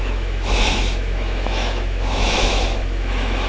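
A man breathing heavily in hissy, laboured breaths, three of them about a second and a half apart, the breathing of a man who is wounded and bleeding from the mouth. A steady low hum and a few faint short chirps lie underneath.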